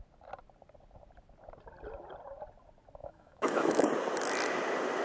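Muffled underwater sound near a hooked carp: faint scattered knocks and gurgles heard through an underwater camera housing. A little under three and a half seconds in, it cuts abruptly to the open-air sound of steady rushing water from the stream's waterfall, with a few sharp clicks.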